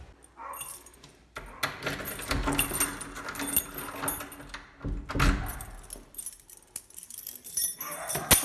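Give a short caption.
Small objects being handled: irregular bursts of metallic jingling, clicks and knocks.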